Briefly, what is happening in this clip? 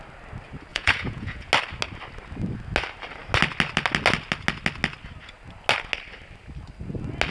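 Blank gunfire from reenactors' WWII-era rifles and machine guns.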